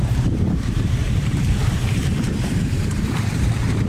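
Wind buffeting the microphone: a loud, steady, uneven low rumble.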